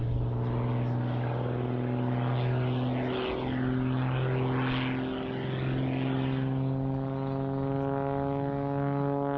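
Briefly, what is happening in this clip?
Engine and propeller of a single-engine aerobatic stunt plane running loud and steady in flight.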